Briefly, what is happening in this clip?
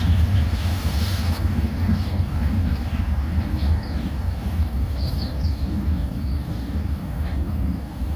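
Small birds chirping now and then, short faint calls over a steady low rumble.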